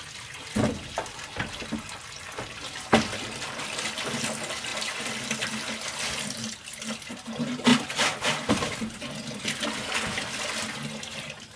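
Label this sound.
running water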